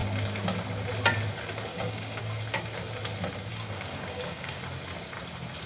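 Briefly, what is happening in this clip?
Food sizzling and frying in a wok on a gas stove, a steady hiss with a few light clicks of a spoon stirring.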